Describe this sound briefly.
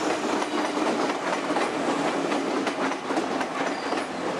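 KRL Commuterline electric train (ex-JR East 205 series) passing close by.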